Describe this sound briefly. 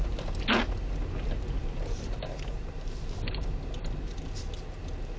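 Low, steady rumble of a Toyota Camry driving on a snow-covered road, heard from inside the cabin.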